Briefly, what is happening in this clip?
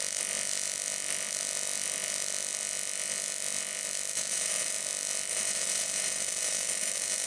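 AC TIG welding arc on 6061 aluminum tubing at about 120 amps, a steady unbroken buzzing hiss as a joint is welded with 5356 filler rod.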